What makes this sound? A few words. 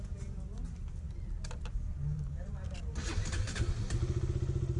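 motorcycle engine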